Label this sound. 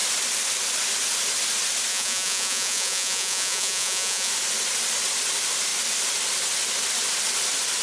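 falling water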